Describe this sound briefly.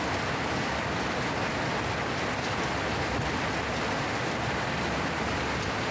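Heavy downpour: steady rain hissing down on the paved street and pavement.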